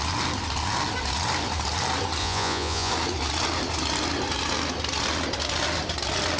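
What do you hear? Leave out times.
Truck engines running with a deep, steady rumble.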